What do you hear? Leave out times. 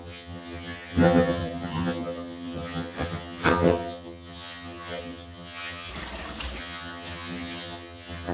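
Kitchen tap running onto a stainless steel bowl as it is rinsed in a stainless steel sink. The metal bowl knocks and rings against the sink several times.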